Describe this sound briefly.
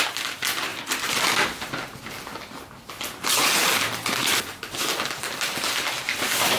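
Wrapping paper crinkling and rustling as a present is unwrapped.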